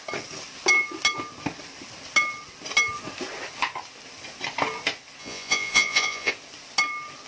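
A metal spatula scraping and knocking against a metal pot while an onion masala is stirred and sautéed, roughly two uneven strokes a second, each knock making the pot ring briefly. A light sizzle of frying runs underneath.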